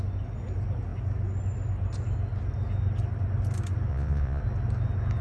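Low, steady rumble of a distant diesel freight locomotive, slowly growing louder as the train approaches. A few faint chirps and ticks sound over it.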